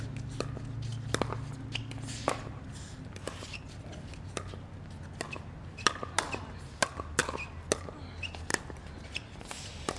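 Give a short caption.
Pickleball paddles striking a hard plastic ball in a doubles rally: a string of sharp, irregularly spaced pops.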